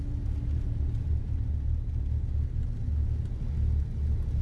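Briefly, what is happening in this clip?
Piston engines and propellers of a Cape Air Cessna droning steadily, heard from inside the cockpit while the plane taxis.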